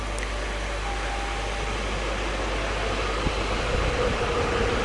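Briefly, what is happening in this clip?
A Shinkansen bullet train pulling into the station. Its steady rushing noise grows slowly louder as it glides along the platform.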